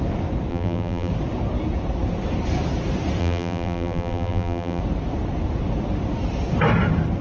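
Steady low rumble of heavy trucks waiting at a ferry's loading ramp, with one short, loud bang about six and a half seconds in.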